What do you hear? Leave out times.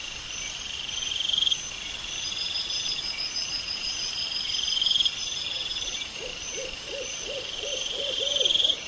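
Night insects stridulating.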